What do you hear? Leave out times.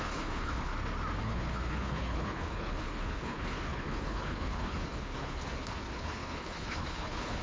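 Street traffic.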